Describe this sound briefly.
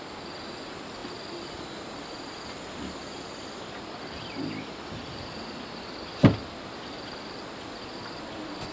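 Hammering on wood.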